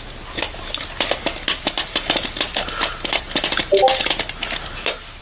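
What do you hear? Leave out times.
Irregular small plastic clicks and taps as hands flip and work open a VHS cassette's plastic shell.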